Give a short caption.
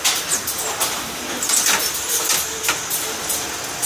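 Automatic garment bagging machine running, with frequent irregular clicks and clacks over a steady mechanical noise as hangers move through it and are sleeved in plastic film.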